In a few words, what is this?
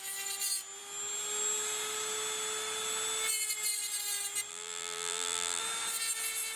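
rotary tool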